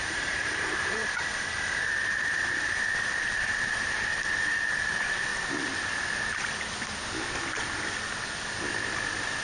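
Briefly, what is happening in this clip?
Frogs or toads calling steadily from the water in one continuous high trill. A few faint clicks stand out over it.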